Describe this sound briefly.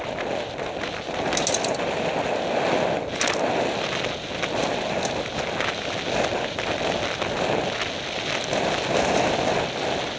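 Downhill mountain bike running fast over a dry dirt trail: a steady rush of wind on the microphone and tyre noise, with the bike rattling and clattering over the bumps and a few sharp knocks.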